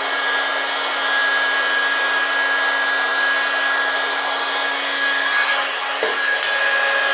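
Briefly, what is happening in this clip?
Electric heat gun running steadily, a blowing hiss with a constant whine, used to heat a foam sheet soft enough to bend.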